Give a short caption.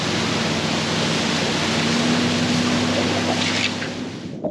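Outboard-powered center-console boat running at speed: steady engine hum under wind and rushing water.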